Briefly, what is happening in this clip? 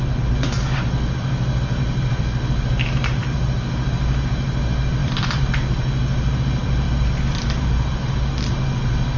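A radiant shop heater running with a steady low hum. About eight sharp clicks and knocks from the vinyl tubing and hand tools being handled come through it.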